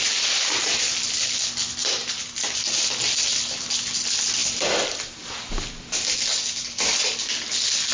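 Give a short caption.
Clear plastic packaging wrap rustling and crinkling as it is pulled off a rolled-up window blind, in irregular spurts with a few sharper crackles.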